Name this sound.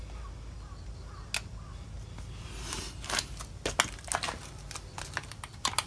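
spark plug cap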